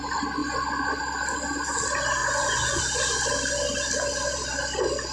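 Sany SY55C mini excavator's diesel engine running steadily under hydraulic load as it digs a trench, growing a little louder near the end.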